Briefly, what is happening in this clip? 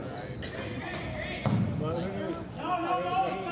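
A basketball bouncing and dribbling on a hardwood gym floor during play, with sharp knocks throughout. Players' and coaches' voices call out across the court, echoing in a large gym.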